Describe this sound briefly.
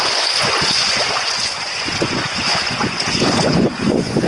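Small lake waves lapping and washing onto a gravel shoreline, with wind buffeting the microphone.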